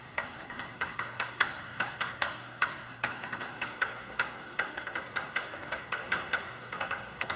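Oval moving-coil bone conduction vibrator from 2018 Vocalskull glasses, pressed onto a plastic container, playing a bass test track. The drum beats come through the container faintly and rhythmically, a few a second, and sound deep rather than tinny.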